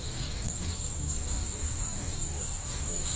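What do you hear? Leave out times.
Trail-camera outdoor ambience: a steady low hum and a thin constant high whine, with faint scattered ticks and insect chirps.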